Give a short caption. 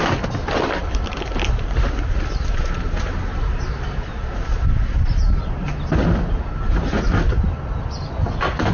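Wind buffeting the microphone as a heavy, uneven low rumble, with scattered knocks and rustles over it.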